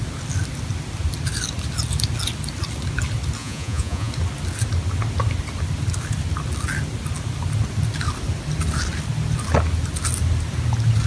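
Shiba Inu puppy chewing and biting at a hand-held watermelon slice: faint, irregular wet smacks and small crunches over a low steady hum.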